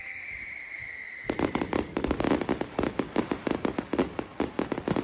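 Fireworks display: a high, steady, slightly falling whistle, then about a second and a half in a rapid barrage of sharp crackling bangs, many a second, which cuts off suddenly near the end.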